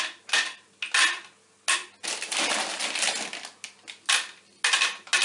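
Dry pasta being dropped into a plastic drinks bottle, clattering against the plastic. It comes as a series of short rattles, with a longer run of rattling in the middle.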